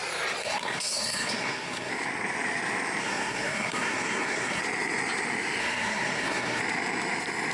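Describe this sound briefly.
Gas roofing torch heating torch-on bitumen felt.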